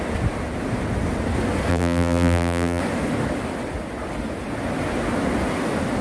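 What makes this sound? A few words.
ocean waves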